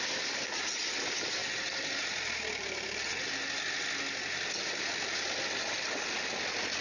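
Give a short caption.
Komatsu crawler bulldozer at work: its diesel engine runs steadily while the steel tracks keep up a dense clanking and rattling, with a wavering whine that comes and goes.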